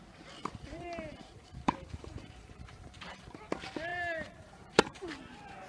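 Tennis balls struck by rackets during a rally on a clay court: sharp pops, the loudest about one and a half seconds in and again about four and a half seconds in, with fainter hits between. Short shouted vocal exclamations come twice, around the strokes.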